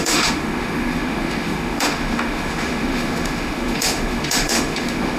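Sharp taps and clicks on a clear plastic birdcage, about seven in all at irregular moments, some in quick pairs, in a small room.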